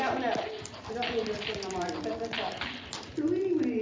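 Indistinct voices talking, with a few short sharp clicks in between.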